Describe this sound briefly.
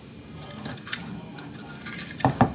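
Hands handling a homemade inverter board and a microwave-oven transformer with its loose wires on a wooden tabletop.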